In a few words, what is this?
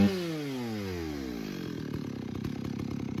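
chainsaw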